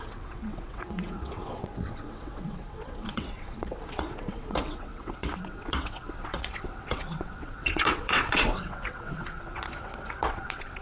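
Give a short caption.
Two people eating instant noodles with forks.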